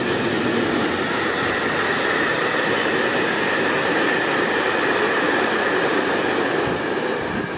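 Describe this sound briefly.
Freight train of tank wagons rolling past at speed: a steady rumble and clatter of wheels on rail.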